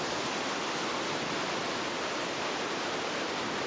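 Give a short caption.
Steady, loud rush of water from Yosemite Falls and the creek below it, in torrential late-spring flow.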